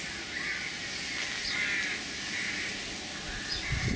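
Birds calling repeatedly in the background, short calls several times over, with a low rumble coming in near the end.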